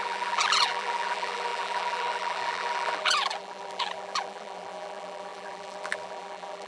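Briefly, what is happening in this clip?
Hose-fed steam iron hissing steadily as it presses.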